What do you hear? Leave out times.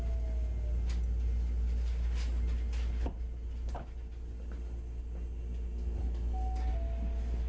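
Running sound of a Hankyu 9300 series electric train (Toyo IGBT-VVVF inverter control): a loud, steady low rumble with a steady motor hum and sharp clicks of the wheels over rail joints.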